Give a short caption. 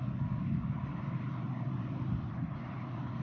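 Steady low rumble of distant motor noise, without clear breaks or rises.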